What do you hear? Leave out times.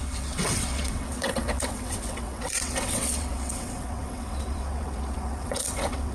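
Hand tools working on a spark plug in a BMW B58 engine: intermittent clicks and metal clinks of a ratchet, socket and extension, over a steady low hum.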